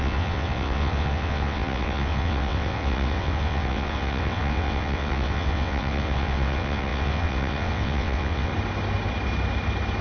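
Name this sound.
machinery engine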